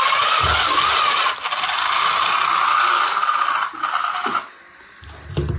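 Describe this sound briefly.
Electric drive motor and gearbox of a home-built radio-controlled model tractor whining in stop-start runs as it is driven and turned.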